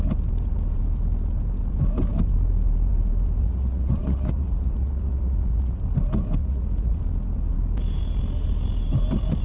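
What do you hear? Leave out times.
Pickup truck engine running steadily.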